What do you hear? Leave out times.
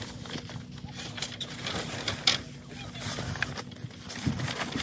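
Scattered light clicks and knocks with some rustling as a truck's side awning is pulled out and its support poles are set up.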